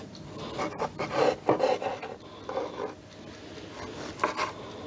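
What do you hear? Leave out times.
Pampered Chef bread knife sawing through sponge cake on a wooden cutting board.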